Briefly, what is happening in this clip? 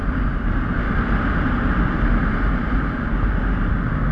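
Steady rush of wind and airflow over a helmet-mounted action camera's microphone during paraglider flight, with a low rumble beneath.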